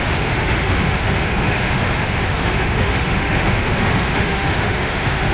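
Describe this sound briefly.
Steady rumble and rolling noise of a moving passenger train, heard from inside the coach of the Snälltåget sleeper train.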